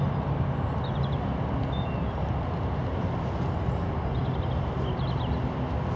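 Steady outdoor rumble with a low hum, over which small birds give a few short chirps and trills, once near the start, again around the middle and again near the end.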